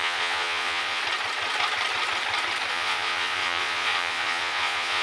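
A hand tractor's engine idling steadily, with a fast, even chugging pulse.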